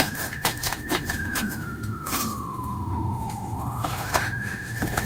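A faint siren wailing, its pitch falling slowly and rising again about three and a half seconds in, over light snips and clicks of scissors cutting open a mailing envelope.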